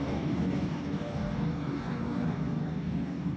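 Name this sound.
dump truck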